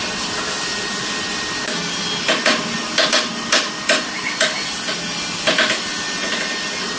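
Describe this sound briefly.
Sharp wooden knocks and clacks as pine boards are handled and set down on metal pipe clamps. They come in irregular runs.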